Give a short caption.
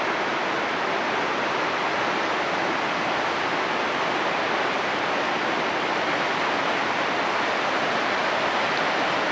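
Lava Falls, a big Colorado River rapid, rushing steadily: a constant whitewater noise that does not rise or fall.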